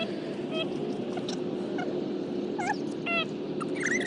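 Six-month-old yellow Labrador puppy whining in short high squeaks, several times, over a steady low hum.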